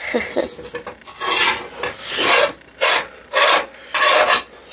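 A spatula scraping thick no-bake oatmeal cookie mixture from the sides and bottom of an enamel-coated pot: a series of scraping strokes, the last three short and about half a second apart.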